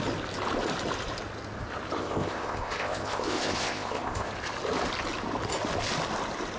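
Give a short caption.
Water splashing and swishing as legs in waders push through a shallow, flowing river, over the steady rush of the current.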